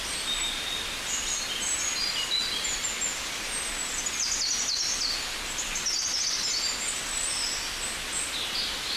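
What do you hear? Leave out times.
Birds chirping and trilling: many short, high calls and quick stuttering trills overlapping throughout, over a faint even hiss.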